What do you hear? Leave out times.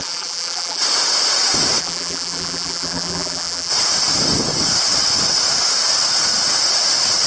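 Waterfall and falling water rushing over rock: a steady hissing rush.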